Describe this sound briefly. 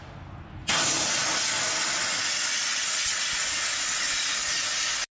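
Compressed-air spray gun hissing loudly as it blasts cleaning mist over oil residue in a car's engine bay.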